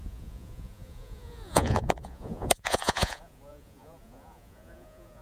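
A quick cluster of sharp knocks and clatters lasting about a second and a half, about one and a half seconds in: a small quadcopter striking a golf cart and its GoPro camera being knocked off and tumbling into pine needles on the ground.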